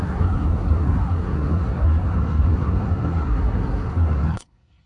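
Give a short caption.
Loud rushing wind and road noise from a moving car.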